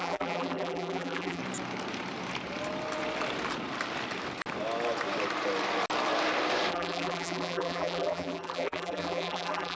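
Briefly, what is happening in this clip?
Engines of propeller planes and a Westland Wasp turbine helicopter flying past overhead in formation: a steady drone made of many pitched tones.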